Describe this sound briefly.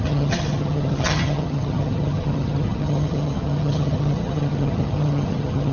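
A steady low rumble like a running vehicle.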